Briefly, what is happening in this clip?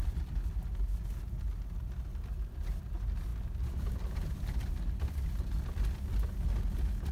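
Car driving slowly over a rough, unpaved gravel-and-sand track, heard from inside the cabin: a steady low rumble of tyres and engine, with scattered small knocks and rattles from the bumps.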